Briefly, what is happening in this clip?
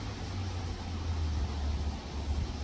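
Strong wind buffeting the microphone: a continuous low rumble that swells and fades, over an even hiss of blowing wind.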